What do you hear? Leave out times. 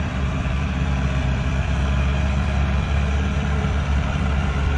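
Volkswagen pickup truck's engine running steadily while the truck crawls along a trench.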